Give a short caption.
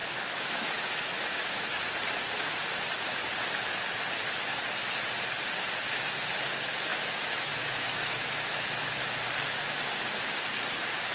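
Several ornamental fountain jets splashing into a pond: a steady, even rush of falling water.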